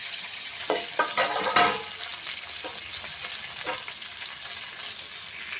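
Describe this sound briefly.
Chopped onion sizzling in hot oil over a tempering of mustard seeds, spices and chillies in a kadai, a steady hiss with a few short crackles.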